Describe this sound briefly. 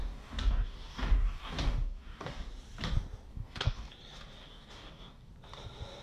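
Handling noise from a hand-held camera being swung around.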